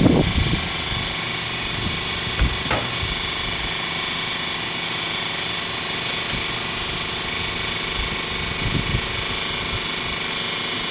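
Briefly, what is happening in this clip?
Metal clanking and knocking on a steel workbench as the stator is worked out of a cut-open scroll compressor shell.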